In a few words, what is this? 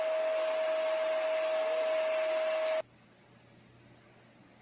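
electric motor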